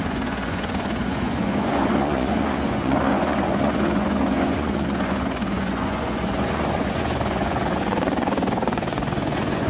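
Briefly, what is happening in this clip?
Airbus AS350 Écureuil single-engine turbine helicopter running on the ground, with a steady rotor beat and a high turbine whine.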